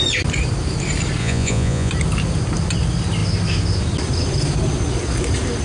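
Crickets chirping steadily, with a few light clicks of metal spoons against glass bowls.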